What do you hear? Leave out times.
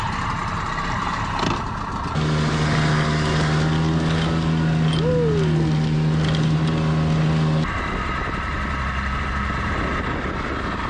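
Small boat's outboard motor running.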